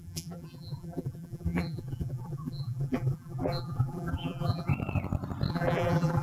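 A vehicle engine approaching along the road, its low hum growing steadily louder over the last two or three seconds, with scattered light clicks and short high chirps over it.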